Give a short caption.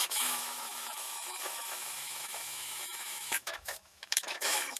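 A 20-volt cordless drill boring holes through small flat steel strips.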